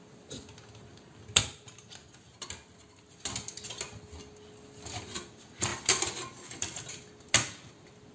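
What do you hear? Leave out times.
Irregular clicks, taps and knocks of an MSI Radeon R9 380 graphics card being handled and its heatsink-and-fan cooler being pulled off the circuit board, with a few sharper knocks standing out.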